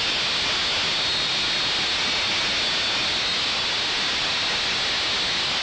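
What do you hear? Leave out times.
Angle grinder cutting through the steel shell of a Copeland scroll compressor: a steady, loud, high-pitched grinding hiss that runs without a break.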